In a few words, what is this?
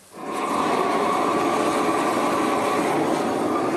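propane torch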